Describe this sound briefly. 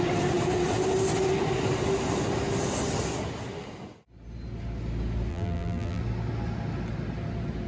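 Kintetsu 1250 series electric train pulling away: its Hitachi GTO-VVVF traction inverter and motors whine in several tones that rise slowly in pitch as the train gathers speed, over growing wheel-on-rail noise.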